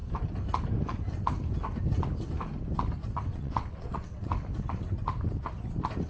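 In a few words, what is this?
horse hooves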